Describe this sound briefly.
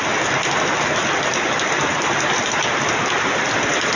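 Heavy rain falling steadily, with water streaming off the edge of a corrugated metal roof. Many sharp drop hits sound through the steady hiss.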